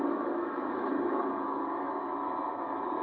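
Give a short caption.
Pack of pure stock race car engines running hard around a dirt oval.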